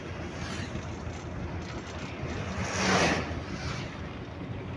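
Running noise inside a moving road vehicle: a steady low rumble of engine and road with a rushing hiss over it. The rush swells louder for under a second about two and a half seconds in.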